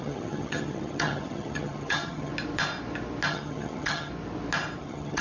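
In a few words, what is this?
hammer and anvil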